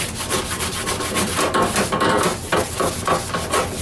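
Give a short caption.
Paper towel rubbed in repeated scratchy strokes along the steel blade of a hand saw, buffing on the paste wax that guards it against rust, with a few sharp knocks in between.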